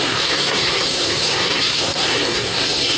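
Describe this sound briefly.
A steady engine hum holding one unchanging pitch, with outdoor background noise over it.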